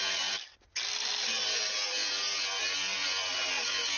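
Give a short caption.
DeWalt cordless angle grinder with an abrasive cut-off wheel cutting through the steel body of an old diamond saw blade: loud grinding over the motor's whine under load.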